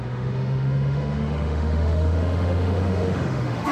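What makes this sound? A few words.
truck engine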